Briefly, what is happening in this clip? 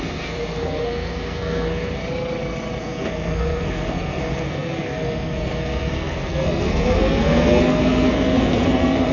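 JCB 3DX backhoe loader's diesel engine running and revving up and down several times as the machine manoeuvres.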